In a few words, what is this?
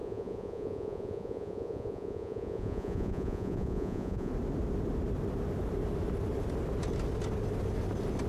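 mechanical hum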